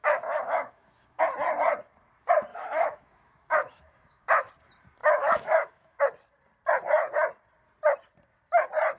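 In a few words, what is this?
dog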